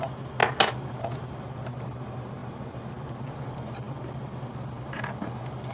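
Steady low hum, with two sharp clicks about half a second in and a few faint ticks near the end: small tools and wire being handled on a metal LED board during soldering.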